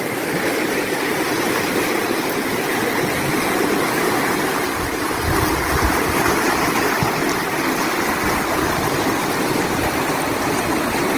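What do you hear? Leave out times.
Steady rush of river rapids.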